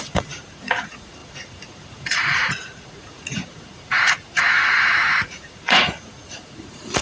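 Loudspeaker hooked through a capacitor to a switch-mode power supply's output: sharp clicks and pops as the lead makes and breaks contact, the loudest about five and a half seconds in. Between them come two short bursts of steady hiss, about half a second and a second long, the supply's output noise played through the speaker.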